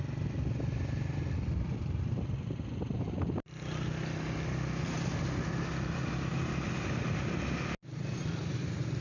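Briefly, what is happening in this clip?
Steady engine hum and road noise from a vehicle being ridden along a road through traffic.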